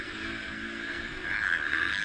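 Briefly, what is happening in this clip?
KTM 350 SX-F four-stroke single-cylinder motocross engine being ridden hard, its revs rising and falling again and again through the gear changes, with scattered low thumps.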